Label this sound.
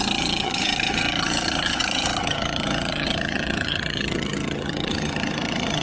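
boat engine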